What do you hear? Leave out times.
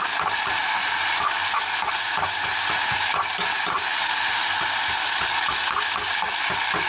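Bacon frying in a pot on a gas hob, sizzling and crackling, with the utensil that stirs it clicking and scraping against the pot.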